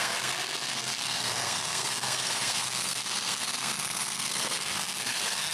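Several demolition-derby pickup truck engines running and revving together as the trucks push against each other.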